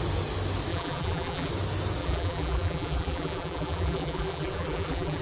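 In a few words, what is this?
spray gun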